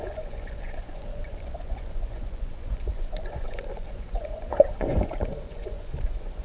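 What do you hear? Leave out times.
Underwater sound picked up by a camera held in shallow seawater.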